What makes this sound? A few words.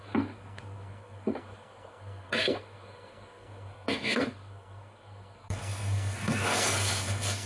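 spoon and pot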